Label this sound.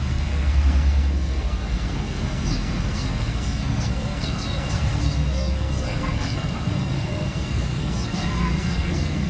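white-eye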